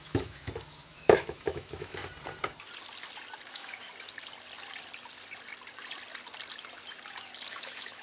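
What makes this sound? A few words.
water splashing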